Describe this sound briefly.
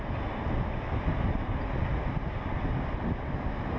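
Loud, steady wind buffeting on the camera microphone at downhill longboarding speed.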